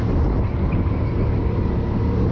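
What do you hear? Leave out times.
Go-kart engine running hard on board as the kart laps the track, its note dipping and climbing through the corners, with other karts' engines close by.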